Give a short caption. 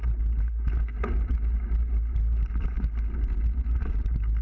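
Steady rumble of wind and ground noise on the microphone of a camera moving fast along a rough forest trail, with a few small knocks.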